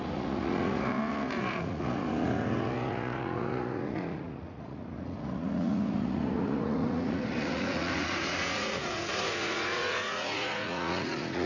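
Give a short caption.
Race car engines revving hard as cars accelerate away from a hill climb start line, one after another. Each run's pitch climbs and drops back with the upshifts.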